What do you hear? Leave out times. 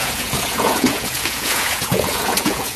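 Running water streaming and splashing over a heap of boiled radish greens and into a plastic basin as they are rinsed, with many small splashes throughout.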